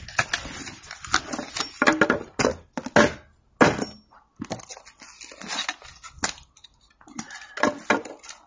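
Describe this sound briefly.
Irregular snaps, cracks and tearing from scrap wood sticks and cardboard being broken up by hand.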